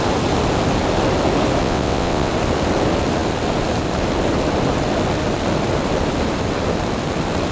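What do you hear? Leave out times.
Steady, loud rush of air over an onboard microphone riding on a large electric RC Piper PA-18 model airplane in flight, mixed with the noise of its spinning propeller.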